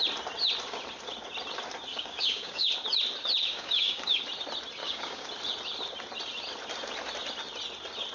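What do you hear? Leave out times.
A brooder full of chicks peeping: many short, high peeps that slide downward in pitch, overlapping in a continuous chorus.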